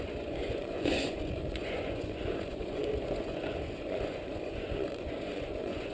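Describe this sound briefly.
Mountain bike rolling along a dirt track: a steady rumble of the tyres on the ground and the bike rattling, with a few sharp clicks.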